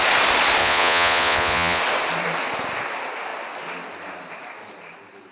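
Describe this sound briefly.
A crowd applauding, starting all at once, holding steady.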